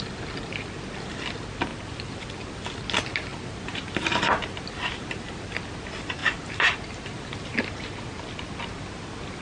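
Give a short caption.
Close-up chewing and mouth sounds of eating soft, gooey cookie pizza, with scattered sharp clicks.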